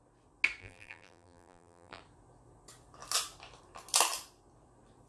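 Snow crab shell cracked by hand with a sharp snap about half a second in, followed by a few small clicks of shell. Then come two loud slurps, about a second apart, as the meat is sucked out of the shell.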